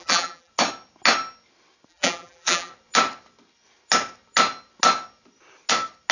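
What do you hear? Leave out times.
Hand hammer striking a red-hot square bar on an anvil, knocking the sharp corners off the bar's end.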